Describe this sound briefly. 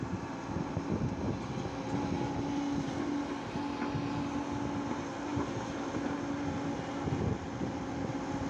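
Diesel engines of a Hyundai 140 crawler excavator and a Tata tipper truck running together while the excavator digs and swings its bucket over the truck.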